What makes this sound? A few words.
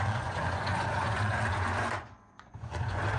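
RC car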